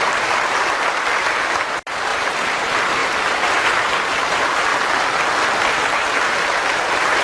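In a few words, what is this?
applause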